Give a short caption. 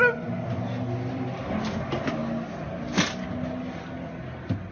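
Steady low drone of racing car engines heard inside a pit garage, with a few sharp knocks and clatters scattered through it.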